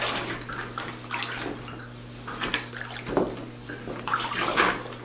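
Liquid photographic chemistry sloshing and splashing in irregular swishes as hands work over a large print while it develops, over a steady low electrical hum.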